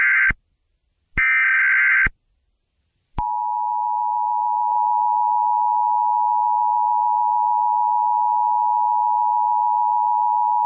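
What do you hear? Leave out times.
Emergency Alert System alert tones.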